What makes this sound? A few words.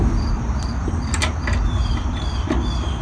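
insects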